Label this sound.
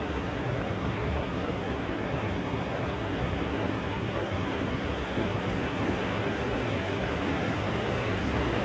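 wind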